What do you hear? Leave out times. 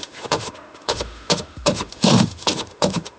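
Hands handling a cardboard box and its packaging.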